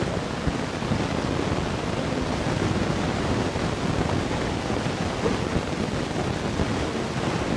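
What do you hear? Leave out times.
Steady hiss-like noise with no distinct events, even in level throughout.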